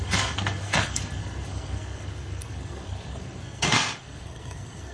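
Clatter of utensils at a food stall: a few short knocks and clicks in the first second, then one louder brief scrape about four seconds in, over a steady low hum.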